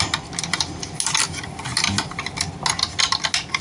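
Hard plastic parts of a Baiwei TW-1103 Jetfire figure clicking and tapping together in quick, irregular clicks as the axe accessory is worked onto the tabs under the jet.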